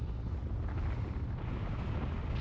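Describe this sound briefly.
Wind buffeting the camera's microphone on a fast road-bike descent: a loud, steady rumble.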